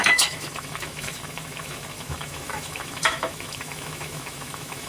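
A metal ladle set down with a clatter and ringing clink into a small porcelain dish, followed by a pot of soup simmering with a faint low hum; another light clink about three seconds in.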